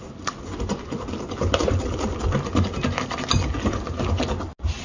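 Wire whisk beating a thick batter in a glass bowl: quick, steady strokes, a soft patter with the wires clicking against the glass, fairly quiet. The sound cuts out for a moment near the end.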